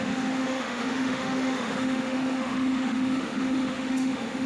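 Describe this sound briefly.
Corn dryer's large axial fans running: a steady, even rush of air over a constant droning hum.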